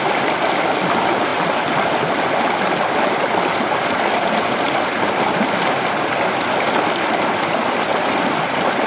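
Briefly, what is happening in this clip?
Mountain stream cascading over rocks: a steady, even rush of water.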